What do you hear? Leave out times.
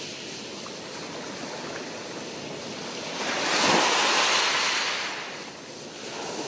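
Sea surf: waves breaking and washing up the shore in slow swells.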